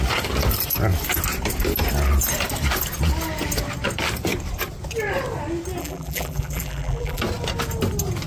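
Two wolfdogs play-fighting: collar tags jingling and clinking in quick irregular clicks as they mouth and wrestle. A few faint dog vocalizations come in the middle and second half.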